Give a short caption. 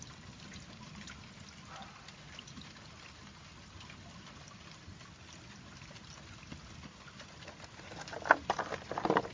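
Water pouring and trickling from a white PVC diverter hose onto river stones and lava rock in a rain barrel's planter top. Sharp knocks and splashes come in clusters.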